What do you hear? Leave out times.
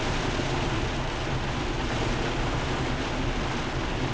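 Heavy wind-driven rain and strong straight-line wind gusts of a severe thunderstorm hitting a vehicle, heard from inside the cabin as a steady, dense rush of noise.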